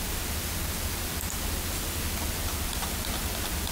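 A few faint computer mouse clicks, one about a third of the way in and several close together near the end, over a low steady hum.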